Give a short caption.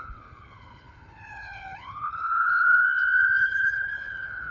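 Emergency-vehicle siren wailing, its pitch sliding slowly up and down.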